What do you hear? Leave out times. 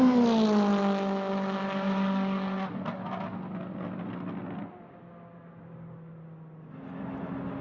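Volvo S60 TC1 race cars with turbocharged 1.6-litre four-cylinder engines driving past.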